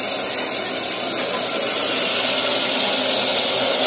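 Steady hiss of onion-tomato masala cooking in an aluminium pot on a gas stove, growing a little louder about two seconds in.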